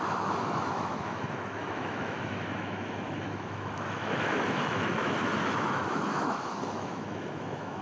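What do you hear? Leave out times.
Small waves breaking and washing up a sandy beach.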